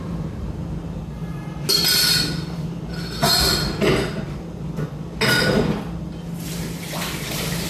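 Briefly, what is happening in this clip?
Kitchen sink tap running while dishes and a glass jar are rinsed.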